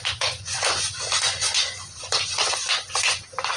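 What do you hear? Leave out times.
A thin packaging wrapper crinkling and rustling in the fingers as a makeup brush is worked out of it, in a long run of irregular small crackles.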